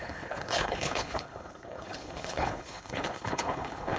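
Cardboard box being opened by hand: the lid and flaps scraping and rustling, with a few sharp clicks about half a second in and a single louder snap about two and a half seconds in.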